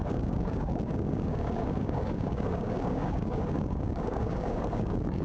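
Steady low rumble of wind buffeting the microphone, with a boat engine running underneath.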